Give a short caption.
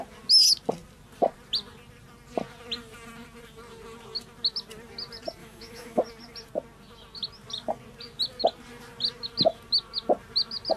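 Two-day-old chicks peeping in many short, high cheeps over a steady low hum, with frequent sharp taps.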